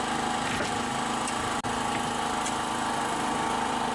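A small engine running steadily, a constant drone with a fixed hum that does not change in pitch.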